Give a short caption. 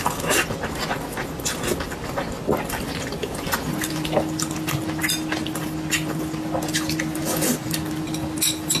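Close-up eating sounds: biting, chewing and lip smacks from a jianbing (Chinese pancake) wrap, with chopsticks and dishes clicking.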